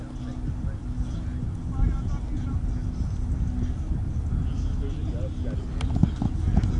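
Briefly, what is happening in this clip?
Rapid footfalls of football players running and cutting on artificial turf.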